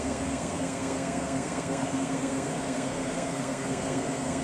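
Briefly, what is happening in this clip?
A steady mechanical hum with a low drone and an even hiss, unchanging throughout.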